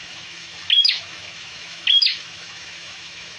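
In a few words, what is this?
prenjak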